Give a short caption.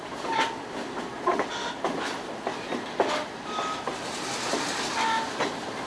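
A moving passenger train heard from on board: wheels clicking and knocking over the rail joints at uneven intervals over a steady running rumble, with a few brief high squeaks now and then.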